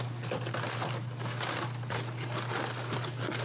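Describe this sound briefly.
Packaging crinkling and rustling in irregular bursts as it is handled, with a steady low hum underneath.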